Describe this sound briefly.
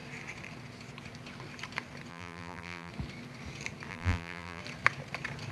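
Wooden spoon stirring thick melted chocolate in a ceramic bowl: faint wet stirring with a few light knocks of the spoon against the bowl.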